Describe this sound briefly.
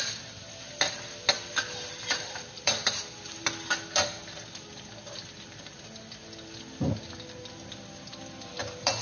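Chopped garlic and ginger sizzling in hot oil in a stainless steel wok while a metal spatula stirs them, scraping and clacking against the pan in quick irregular strokes. The sizzle slowly quietens.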